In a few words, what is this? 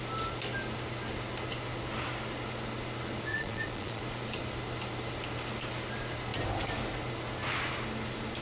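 machinery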